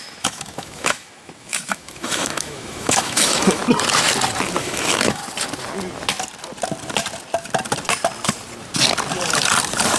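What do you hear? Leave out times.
Axe splitting firewood on a chopping block.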